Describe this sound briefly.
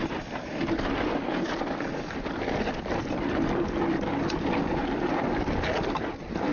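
Mountain bike descending rough, rocky dirt singletrack: tyres crunching over dirt and stones and the bike rattling with many small knocks and clicks, over wind rushing across the microphone.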